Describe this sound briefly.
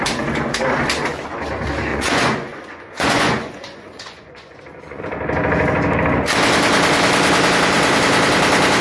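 M240 belt-fed 7.62 mm machine gun firing from inside a room.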